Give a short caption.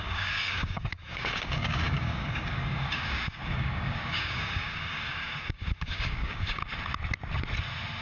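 Wind rushing over a helmet camera's microphone during flight under an open parachute canopy, gusting unevenly with a few brief dropouts.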